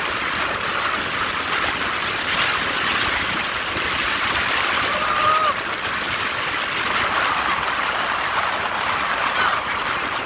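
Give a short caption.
Steady rushing noise of a boat underway: water moving past the hull and wind over the microphone.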